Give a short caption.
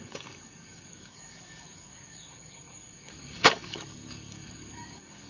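Birds chirping over a steady high-pitched whine.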